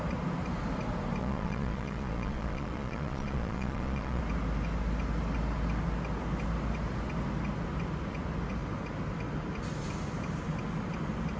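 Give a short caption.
Steady road and engine noise heard inside a car cabin, with a light, regular ticking over it.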